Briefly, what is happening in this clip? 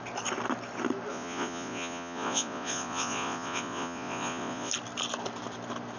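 Shaved and crushed ice being crunched between the teeth: a few sharp, scattered crunches.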